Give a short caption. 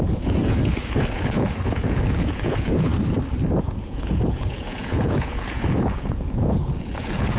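Mountain bike ridden along a dirt trail: wind buffeting the camera microphone over the tyres rolling on the ground, with frequent short rattles and knocks as the bike goes over bumps.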